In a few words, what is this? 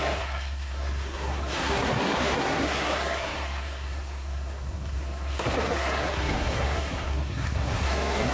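waves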